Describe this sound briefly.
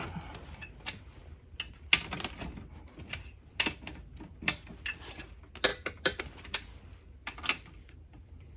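Harbor Freight torque wrench ratcheting on steel winch mount bolts: irregular runs of sharp clicks.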